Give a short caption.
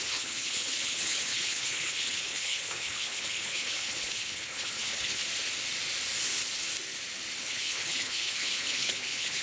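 Marinated chicken thighs sizzling steadily on hot grill grates, a constant high hiss.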